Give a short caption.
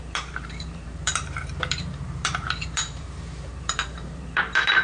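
Light, irregular clinks and taps of a ceramic bowl knocking against the rim of a ceramic mug as sliced onions are tipped and scraped into raw egg, about a dozen small knocks with a faint low hum beneath.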